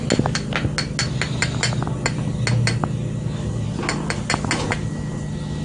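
A metal teaspoon clinking and tapping against a spice can as ground allspice is shaken out onto it: a quick run of light clicks for about two seconds, then a shorter burst about four seconds in, over a steady low hum.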